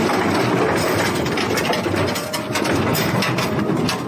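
Heavy steel-mesh cage on casters rolling and rattling as it is pushed over pavement toward a metal loading ramp: a continuous rough rumble with many small clanks.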